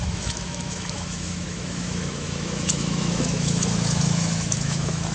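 A steady low engine-like drone that swells slightly in the middle, with a few faint clicks over it.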